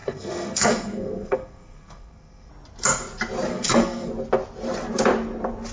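Steel pinballs rolling by hand across a bare plywood playfield with a low rumble, and four or five sharp clacks as they hit the prototype staircase assembly.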